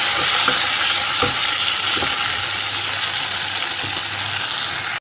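Chopped tomatoes, onion and green chillies sizzling steadily in hot oil in a nonstick kadai, with a few light spatula taps as they are stirred in the first couple of seconds. The sound cuts off abruptly near the end.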